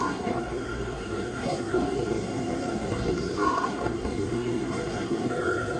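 Forge running with a steady mechanical hum of several pitches, a short chirp breaking in about every three and a half seconds, while a stacked 15N20 and 1084 steel billet is held in it with tongs and brought up to forge-welding heat.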